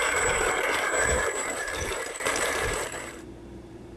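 Hand-cranked manual coffee grinder grinding roasted coffee beans, a steady grinding that stops abruptly about three and a half seconds in.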